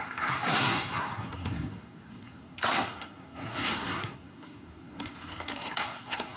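Large glass mixing bowl being dragged and set down on a smooth glass cooktop: scraping stretches and a few knocks, the sharpest about two and a half seconds in.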